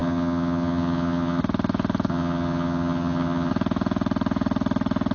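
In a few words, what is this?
tractor engine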